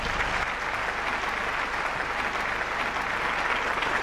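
Audience applauding, a dense steady clapping that holds at the same level throughout.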